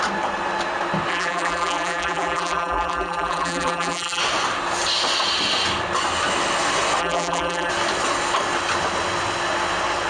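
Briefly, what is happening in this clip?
Automatic bag-packing machine running: steady mechanical clatter.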